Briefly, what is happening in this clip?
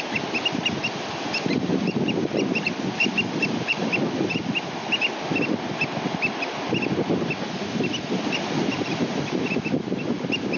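Eurasian oystercatchers piping: short, shrill calls repeated rapidly for most of the stretch, over a steady low rush of wind.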